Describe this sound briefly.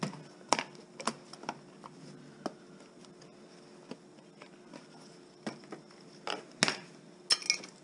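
Power drill-driver whirring in four short runs.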